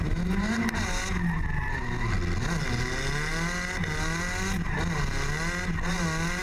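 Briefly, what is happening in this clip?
Nissan 180SX drift car's engine held high in the revs.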